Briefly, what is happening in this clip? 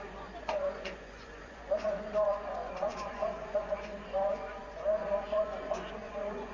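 A man's voice calling a pony harness race, fast and indistinct, in long unbroken phrases with short pauses.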